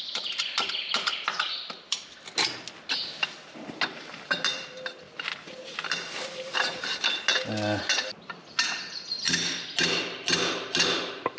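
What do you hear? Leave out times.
Steel tools clicking and knocking on a rotary harrow's tine-holder bolt as a wrench is worked on it and it is struck with a hammer, the bolt being seized very tight.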